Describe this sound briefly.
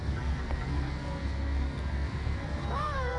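Men's voices laughing and exclaiming.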